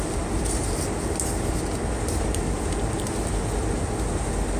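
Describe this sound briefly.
Steady low drone of a towboat's diesel engines and hull vibration, heard inside the boat while under way. A few faint light clicks sit on top.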